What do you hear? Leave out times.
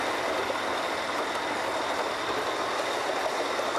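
Steady, loud din of drilling-rig machinery running.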